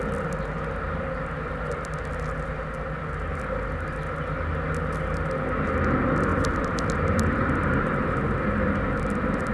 Utena, Lithuania, metallic pipe under the bridge
my usual tune-ing into a object. this time it is some kind big metallic pipe under the bridge. aural exploring with contact mics and electromagnetic field antenna
July 2018